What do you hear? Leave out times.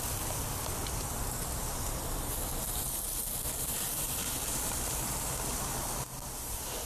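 Marinated king mackerel steaks sizzling on the hot grate of a gas grill running on high heat, the hiss rising and falling as the steaks go down.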